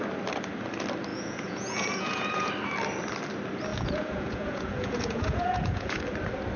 Khan al-Umdan, Acre - Alley, chickens Acre
Alley, Chickens, Birds